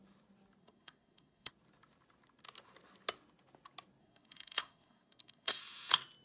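Nikon F film SLR body being worked by hand: scattered light clicks from its controls, a louder mechanical clack just before four and a half seconds in, then near the end the shutter and mirror firing: a sharp clack, about half a second of continuous mechanical noise, and a second loud clack. The camera's mirror lock-up is faulty.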